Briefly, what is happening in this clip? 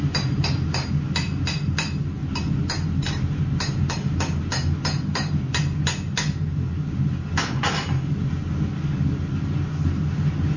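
Metal tools knocking on a metal casting mold.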